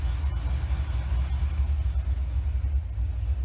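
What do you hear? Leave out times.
Ford 302 (5.0 L) small-block V8 of a 1988 Mustang GT, fuel-injected by a Holley Terminator X, running steadily at idle just after being started.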